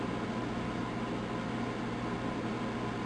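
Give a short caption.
Microwave oven running with a steady low hum and fan noise, heating a 60-watt light bulb inside.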